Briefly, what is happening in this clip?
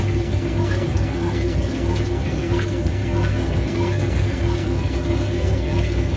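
1976 Hoover 620 top-loading washer agitating a load in water: a steady motor and transmission hum under the slosh and swish of water and clothes in the tub.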